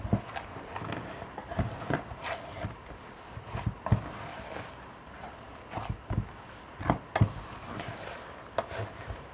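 Hand kneading stiff rice-flour murukku dough in a stainless steel bowl: irregular soft thuds and knocks, about one or two a second, as the dough is pressed, folded and pushed against the bowl.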